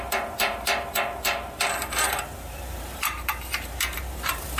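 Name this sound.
chipping hammer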